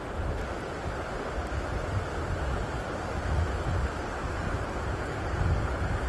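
Steady rushing of a mountain river, with irregular low thumps about once a second.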